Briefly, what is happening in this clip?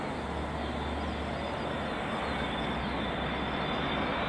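Jet airliner engines.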